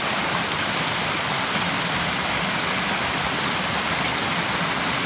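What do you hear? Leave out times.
Small woodland stream rushing steadily over rocks.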